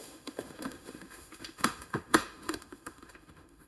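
Packaging crinkling and rustling as a gift is unwrapped by hand, with scattered light clicks and taps.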